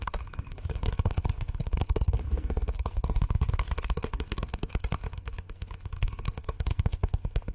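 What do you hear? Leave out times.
Very fast, continuous fingertip tapping on a small handheld object held close to the microphone, a dense clatter of clicks over low thuds of handling.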